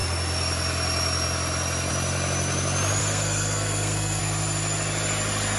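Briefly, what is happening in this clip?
Hino J05E four-cylinder turbo diesel running on a test stand after a rebuild, with a steady low hum.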